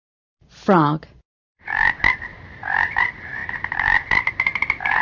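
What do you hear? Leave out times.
Frog croaking.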